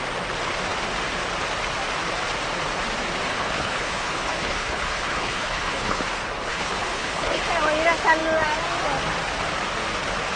Burjasot, Valencia, España - Plaza/fuente/niños
Plaza/fuente/niños